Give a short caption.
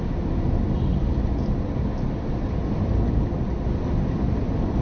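Steady engine and tyre rumble of a moving car heard from inside the cabin.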